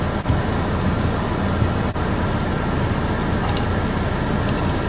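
Steady low rumble of car road noise heard from inside the cabin, with one brief click near the end.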